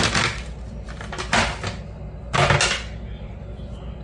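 Sliced almonds pouring from a plastic bag into a bowl: a quick rattle of small clicks at first, then two louder rustles of the bag about a second apart.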